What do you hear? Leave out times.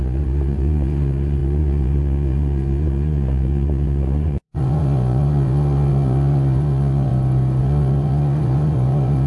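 Boat motor running at a steady drone, with a low even hum.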